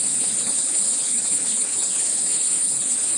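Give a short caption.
A steady high-pitched hiss with a faint low rustle beneath it.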